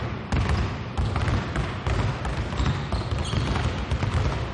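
Several basketballs dribbled at once on a hardwood gym floor, with balls passed between players: a dense, irregular run of overlapping bounces.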